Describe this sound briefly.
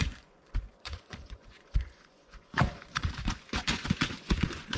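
Cut ponderosa pine log rounds thrown down a hillside, tumbling and landing among other logs in an irregular run of heavy wooden thuds and knocks.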